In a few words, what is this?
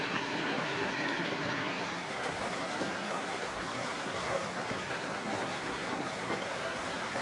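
waterfall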